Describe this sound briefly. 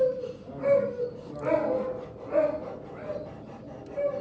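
A large dog vocalizing close up. It gives one long call that falls steeply in pitch.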